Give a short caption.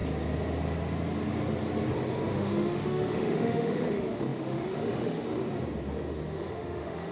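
Diesel garbage compactor truck pulling away and driving off down the street, its engine note rising and falling.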